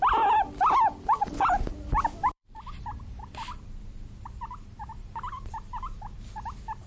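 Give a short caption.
Guinea pig squeaking in rapid strings of short, high squeaks, some of them gliding up and down.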